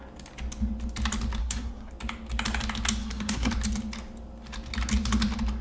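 Typing on a computer keyboard: a run of irregular keystrokes entering a short phrase.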